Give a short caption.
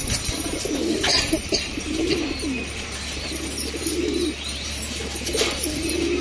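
Domestic pigeon courtship cooing.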